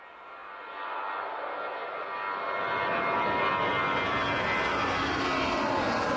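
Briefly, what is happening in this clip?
British Airways Airbus A319 jet airliner passing low overhead.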